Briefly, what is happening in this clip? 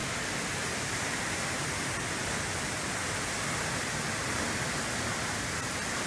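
A tall waterfall dropping into a pool below, making a steady, even rush of water that doesn't change.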